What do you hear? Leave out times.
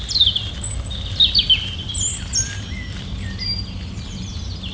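Small songbirds chirping in many quick, falling calls over a steady low rumble, with a few sharp handling clicks.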